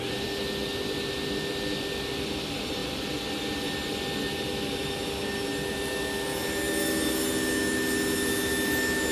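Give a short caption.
Martin sliding table saw coming up to speed and running steadily.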